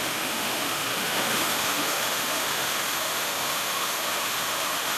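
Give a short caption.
Plastic crusher running steadily with a continuous loud rushing noise, with a few sharp knocks and clatters of hard plastic scrap.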